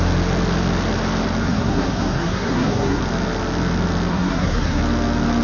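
Saito FA-30 four-stroke glow engine of a radio-controlled scale model plane running steadily in flight, heard close up from an onboard camera. The engine's note shifts about four and a half seconds in.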